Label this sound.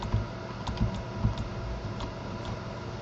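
computer keyboard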